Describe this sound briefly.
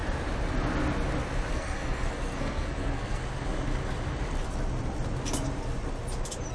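Scania K124 bus with its 360 hp diesel engine under way, heard from the driver's seat as a steady low engine drone mixed with road and wind noise.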